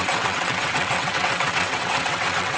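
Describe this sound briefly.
Two-wheel walking tractor's engine running hard at a steady speed, with a fast, even chugging pulse.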